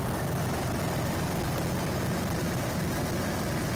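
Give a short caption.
Single-engine light aircraft's engine and propeller running steadily in flight, heard from inside the cockpit as a loud, even drone.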